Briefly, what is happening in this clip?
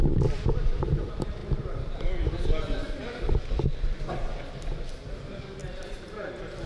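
A futsal ball thudding and bouncing on the wooden floor of a sports hall, echoing, with players' voices calling out over it.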